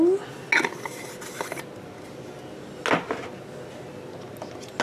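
Makeup tools and products being picked up and set down, making small clicks and knocks. There is a sharper clack about a second in and another about three seconds in.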